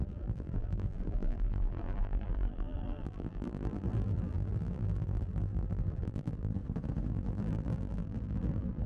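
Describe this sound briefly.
Dense barrage of aerial firework shells bursting, many sharp cracks in quick succession over a continuous low rumble, with no pause between bursts: the finale of a large fireworks display.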